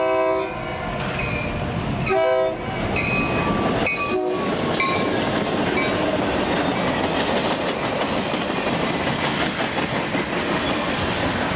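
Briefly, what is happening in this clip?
A diesel locomotive horn sounds a chord-like blast.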